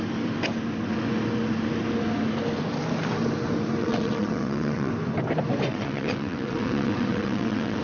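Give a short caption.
Hitachi Zaxis 210F amphibious excavator's diesel engine running steadily.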